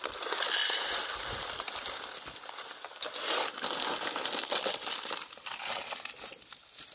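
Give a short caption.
A plastic food packet crinkling as it is handled and torn open, and small dry pulses rattling into a metal bowl, with scattered clinks and handling knocks throughout.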